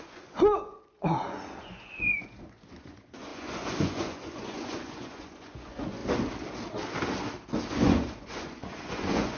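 Clear plastic wrapping crinkling and rustling as it is pulled off an amplifier, with a brief voice sound about half a second in.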